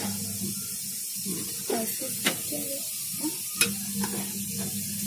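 A spoon stirring shredded carrot and vegetables frying in oil in a steel kadai, with a steady sizzle and a few sharp clinks of the spoon against the pan. A steady low hum runs underneath.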